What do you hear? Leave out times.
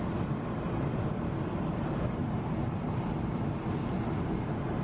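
Steady in-flight cabin noise of a Boeing 777-300ER at cruise: an even, loud rush of airflow and engine noise.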